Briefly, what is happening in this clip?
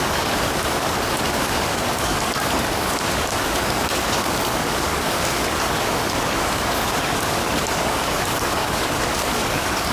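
Steady rain falling, a continuous faint hiss with scattered single drops ticking sharply.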